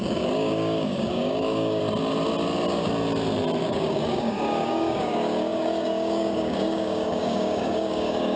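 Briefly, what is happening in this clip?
Nissan 350Z's 3.5-litre V6 revving hard during a burnout.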